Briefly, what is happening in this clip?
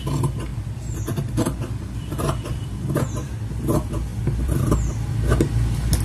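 Tailor's scissors cutting through blouse fabric for a sleeve.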